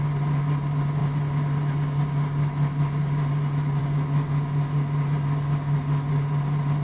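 Steady hum of machinery under load: the Zendure SuperBase Pro power station's cooling fans running hard while it powers a window air conditioner that is also running. A steady low hum with a fainter higher tone above it.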